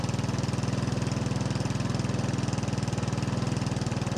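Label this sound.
lawnmower engine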